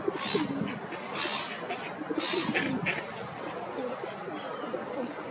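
Gulls calling: short high calls about a second apart through the first half, then a quick run of thin high chirps about three and a half seconds in.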